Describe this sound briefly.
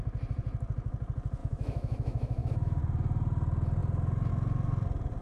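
Yamaha R15 V3's 155 cc single-cylinder engine heard from the rider's seat at low speed on a rough dirt road.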